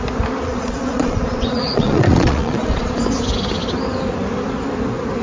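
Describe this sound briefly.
Honeybees buzzing around an open hive where a swarm is clustered on the frames: a steady hum.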